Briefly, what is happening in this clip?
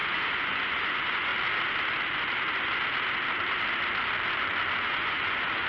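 Dirt-track race car engine running hard at racing speed, picked up by an onboard camera on the car, a loud, steady, unbroken noise.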